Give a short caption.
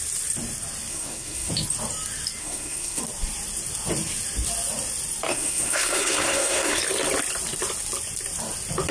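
Sliced onions and garlic frying in a wok: a steady sizzle with many small crackles and pops throughout.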